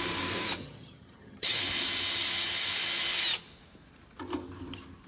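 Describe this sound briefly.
Cordless drill spinning a drum's tension rods at the rim lugs.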